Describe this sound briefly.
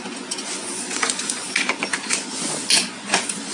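Irregular small clicks and taps with several louder rustling knocks, from hands handling a glass touch-switch panel and wired receiver board on a table, over a faint steady hum.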